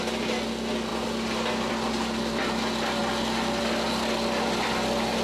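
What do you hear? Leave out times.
Large tandem double-drum road roller's diesel engine running at a steady pitch as the machine rolls closer, growing steadily louder, over a gritty hiss of gravel under its steel drums as it compacts the runway's gravel base.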